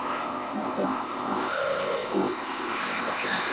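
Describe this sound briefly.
Rally car's engine revving hard, its pitch rising and falling.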